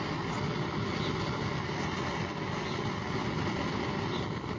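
Handheld gas torch burning steadily as its flame heats a fluxed copper pipe joint before solder is applied.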